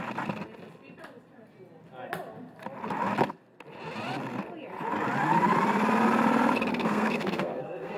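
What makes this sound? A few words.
RC car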